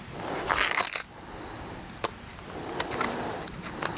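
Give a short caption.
Duct tape being pulled off the roll in several crackling rasps and wrapped around a foam pipe-insulation sleeve, with sharp handling clicks and scrapes between the pulls.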